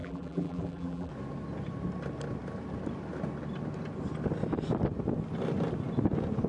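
A vehicle driving along a bumpy dirt track: engine running under a steady rumble, with rattles and knocks from the rough ground and wind buffeting the microphone. It gets louder and rougher about halfway through.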